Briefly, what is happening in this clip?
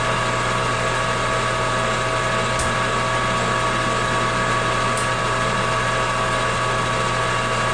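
Metal lathe running steadily under power during single-point threading passes on stainless steel, a constant motor hum with a steady gear whine over it. A few faint clicks stand out a couple of times.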